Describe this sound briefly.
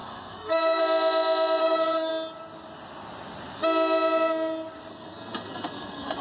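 NJ Transit locomotive's multi-chime air horn sounding the grade-crossing signal as the train approaches: a long blast, a short one.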